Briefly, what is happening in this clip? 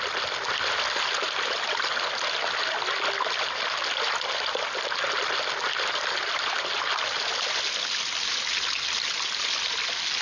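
Water running down a fountain of wet stones.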